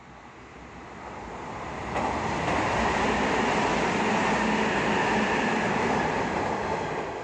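Hanshin 9000 series electric train passing through the station without stopping. It draws closer, rushes loudly past the platform from about two seconds in, then fades near the end.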